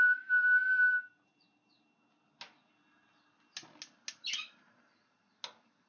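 A person whistles one steady note for about a second. Then come a handful of sharp clicks, spread over the next few seconds, as the gas stove's burner knob is worked.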